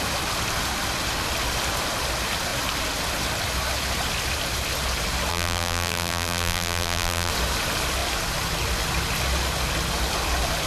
Rijeka, pl. Ivan Zajc, Fontana